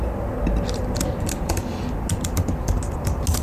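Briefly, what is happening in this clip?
Typing on a computer keyboard: scattered keystroke clicks.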